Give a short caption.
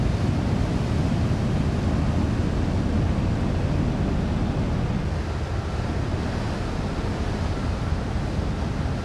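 Steady rushing noise of wind and churning sea water heard from a ferry's deck, with a low steady hum of the ship's engines underneath.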